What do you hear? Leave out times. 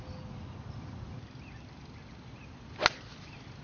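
Golf club striking range balls: three sharp cracks.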